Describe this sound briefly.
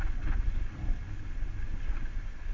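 Mountain bike ridden down a dirt forest singletrack: a steady low rumble of tyres on dirt and wind buffeting the camera microphone, with frequent knocks and rattles from the bike over bumps.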